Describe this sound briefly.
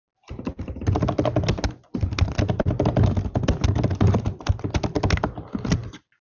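Typing on a computer keyboard.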